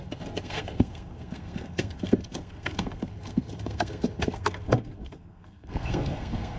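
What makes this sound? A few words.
knocking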